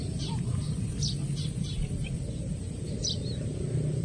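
Small birds chirping, a scattered series of short high notes, over a steady low rumble of outdoor background noise.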